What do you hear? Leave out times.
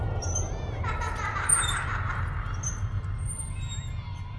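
Low ambient background sound fading in from silence.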